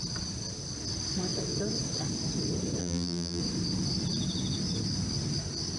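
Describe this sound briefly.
A steady, high-pitched insect chorus buzzing in the trees.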